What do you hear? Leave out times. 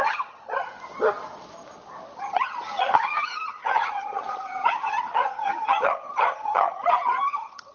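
Hunting dogs on leads yelping and barking excitedly in a rapid, almost unbroken run of high yelps.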